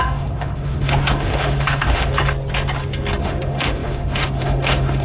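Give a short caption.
Breaker bar and socket turning a loosened lug nut off a wheel stud: a run of irregular metallic clicks and ticks.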